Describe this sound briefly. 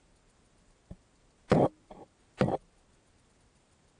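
Sharp knocks and taps picked up through a submerged camera: three loud ones.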